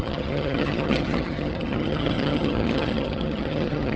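Mountain bike rolling over a rough, stony farm track: a steady rumble of tyre noise and wind on the microphone, with a few sharp rattles from the bike over the bumps.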